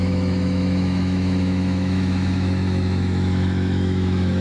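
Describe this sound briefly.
Volvo EC220E excavator's diesel engine running steadily while the machine digs, heard from inside the cab.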